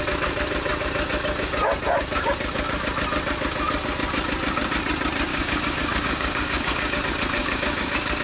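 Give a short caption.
Small engine of a homemade mini tractor running steadily as the tractor is driven.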